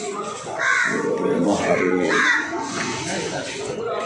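A bird calling loudly twice, about a second and a half apart, over murmuring voices.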